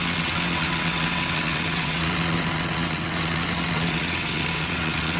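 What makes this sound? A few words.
drill bit grinder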